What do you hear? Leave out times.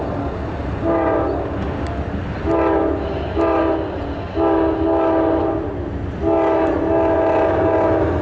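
Amtrak P42DC diesel locomotive's air horn sounding a string of short blasts, the last ones longer, as a horn show.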